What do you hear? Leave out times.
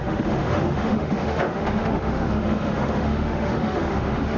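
Off-road jeep's engine running steadily under load, heard from inside the cabin, with scattered knocks and rattles from the body as it bounces over a rough dirt track.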